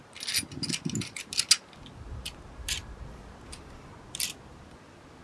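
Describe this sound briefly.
Clicks and metallic clinks of a beach umbrella being set up in a metal clamp-on mount with wing screws.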